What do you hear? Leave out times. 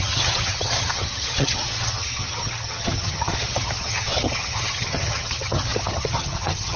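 Footsteps and leafy rustling as a person and a leashed dog push through low undergrowth on a woodland trail, with many small, irregular crackles.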